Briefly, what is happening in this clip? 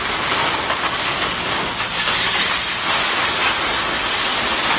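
Skis sliding over packed snow: a steady scraping hiss.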